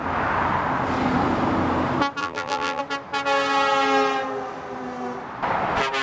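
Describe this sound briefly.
Lorries and cars passing on a busy dual carriageway.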